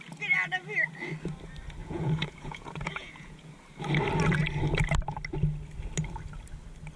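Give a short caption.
Indistinct voices over water lapping and sloshing against an action camera held at the surface of a swimming pool, with small splashes and knocks against the housing.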